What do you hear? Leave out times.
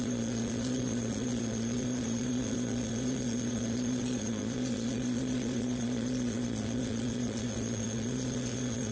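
Consul 13 kg top-load washing machine running mid-cycle with a steady low electric hum.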